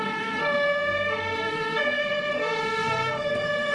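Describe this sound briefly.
Two-tone emergency siren steadily alternating between a high and a low note, the German-style 'Martinshorn' of an airport fire-rescue crash tender.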